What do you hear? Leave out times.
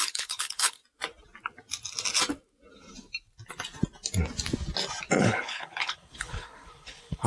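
Dry tearing and crinkling in short bursts as the paper lid of a cup of instant ramen is peeled off and crisp sheets of seasoned laver (gim) are torn into the noodles.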